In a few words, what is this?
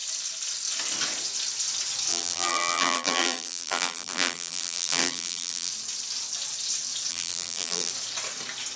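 frying fish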